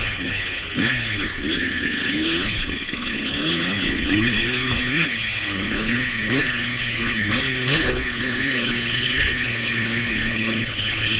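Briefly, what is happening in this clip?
Husqvarna 125 motocross bike being ridden hard over a dirt track, its engine revving up and dropping back again and again as the rider accelerates, shifts and slows. Clatter from the bike over the rough ground runs through it.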